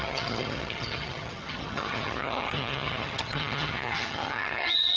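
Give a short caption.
A basketball dribbled on a gym's hardwood floor, bouncing repeatedly in short sharp knocks, with voices calling out throughout.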